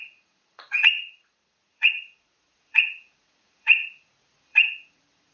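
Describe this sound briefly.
Eastern rosella parrot calling.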